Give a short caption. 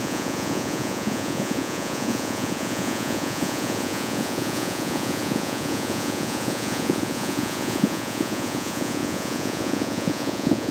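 Steady rushing of muddy floodwater in a swollen gully running near overflow after heavy rain.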